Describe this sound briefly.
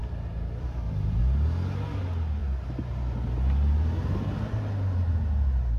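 Off-road vehicle's engine running steadily at low revs while it is manoeuvred.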